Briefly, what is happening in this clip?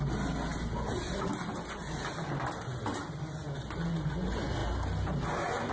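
A machine engine running.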